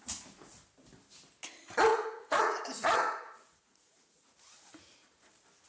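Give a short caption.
German Shepherd barking.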